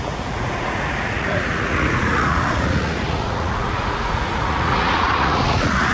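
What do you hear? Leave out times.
Cars driving past one after another on a road, tyre and engine noise swelling and fading with each pass.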